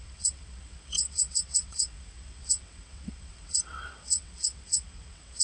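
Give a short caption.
Stylus tapping and clicking against a tablet screen during handwriting: about a dozen faint, sharp clicks at irregular intervals, bunched together in places.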